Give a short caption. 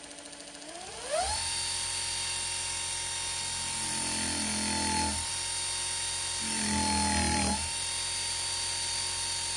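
Baldor brushed DC servo motor spinning freely on a bench DC supply, just after its commutator was rebuilt and carbon brushes replaced.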